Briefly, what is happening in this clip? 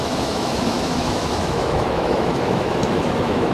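Spray jets of a Tammermatic T700 rollover car wash dousing the car, heard from inside the cabin as a steady rushing hiss of water on the body and glass.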